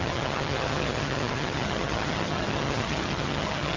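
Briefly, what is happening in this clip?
Steady rush of a rocky forest river tumbling over boulders in white-water cascades below a waterfall.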